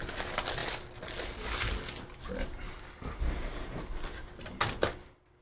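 Trading-card pack wrapper and cardboard card box being handled: irregular crinkling and rustling with small sharp clicks, which stops briefly near the end.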